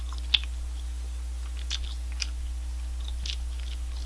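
Close-up chewing of a McSpicy Shanghai Deluxe fried chicken burger: soft wet mouth sounds with small crunches and clicks at irregular moments, over a steady low hum.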